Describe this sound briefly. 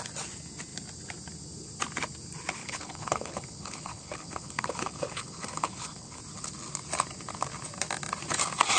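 Cardboard box parts and a clear plastic bag rustling and crinkling as they are handled, with irregular sharp taps and knocks as items are lifted out and set down on a table. A steady high hiss runs underneath.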